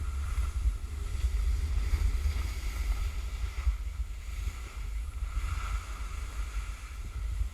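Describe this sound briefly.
Low wind buffeting on the camera microphone.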